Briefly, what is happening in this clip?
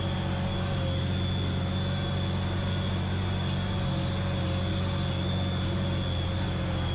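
Tractor engine running steadily under load while harrowing, heard from inside the cab.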